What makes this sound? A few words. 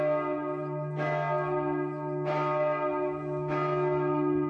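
church bell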